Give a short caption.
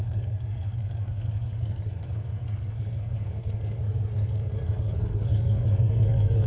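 The 1970 Chevrolet C10's 396 cubic-inch big-block V8, fitted with headers and dual exhaust, idling steadily.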